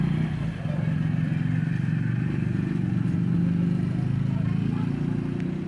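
A motor vehicle engine running steadily, a low pulsing engine sound.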